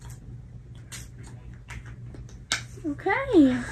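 Mario Badescu facial spray (aloe, herbs and lavender) pumped by hand onto a face: a few short hissing spritzes of mist, then a brief spoken 'okay' near the end.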